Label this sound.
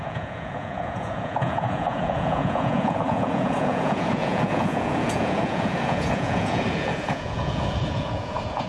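diesel train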